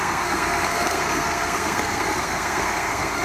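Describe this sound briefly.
John Deere 8285R tractor's six-cylinder diesel engine running steadily as the tractor drives slowly across a gravel yard.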